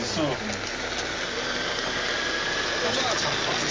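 Indistinct voices of people talking quietly over a steady hiss of background noise with a low hum underneath.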